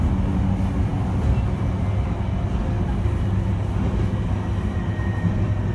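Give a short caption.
Running sound inside a JR East E721-1000 series electric train: a steady rumble of wheels on rail.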